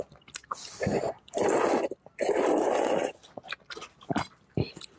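Noodles slurped from a spoon of broth in two long noisy pulls, about one and a half seconds in and again just after two seconds. They are followed by chewing and small clicks of chopsticks on a metal pot.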